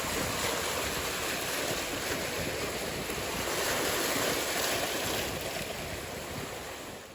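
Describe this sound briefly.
Ocean surf washing steadily, mixed with wind noise on the microphone.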